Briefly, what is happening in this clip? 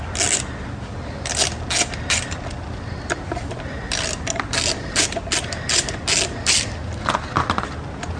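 Hand socket ratchet clicking stroke after stroke as it backs out the bolts of a thermostat housing.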